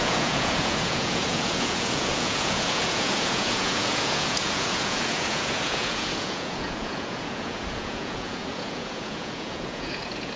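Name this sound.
flowing water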